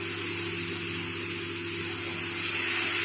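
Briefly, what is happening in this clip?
Batter-coated sweet green gram balls deep-frying in hot oil in a steel pot: a steady hiss of sizzling oil, with a steady low hum underneath.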